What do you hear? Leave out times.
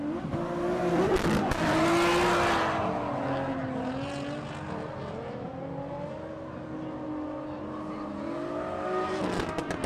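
Drift cars' engines running hard at high revs, pitch rising and falling, with tyre noise as they slide through the course.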